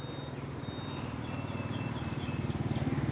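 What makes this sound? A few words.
motor vehicle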